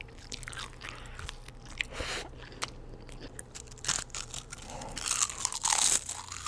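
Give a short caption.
Close-miked biting and chewing of pizza, with crunching and wet mouth sounds.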